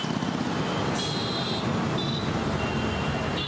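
Steady rumble of busy road traffic, mostly motorbikes and cars running past, with a few short high-pitched tones scattered through it.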